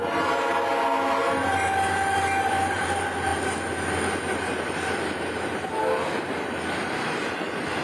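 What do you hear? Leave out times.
Diesel freight locomotive's air horn sounding a series of blasts, the warning for a road grade crossing, over the train's rising rumble as it rolls through the crossing.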